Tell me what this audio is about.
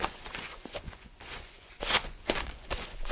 run grass
Running through dry grass and leaves